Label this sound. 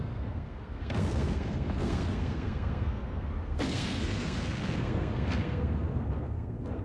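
explosion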